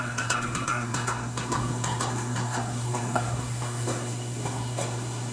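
Air-conditioner condenser unit humming steadily while its fan blade ticks against the fan baffle: a fast run of ticks that come further apart toward the end, the sign of a baffle sitting out of position and catching the blade.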